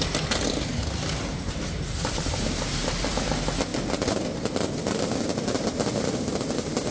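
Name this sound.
fireworks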